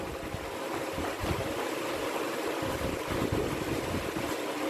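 Steady background noise with an unsteady low rumble and a faint hum, with no distinct events: room noise.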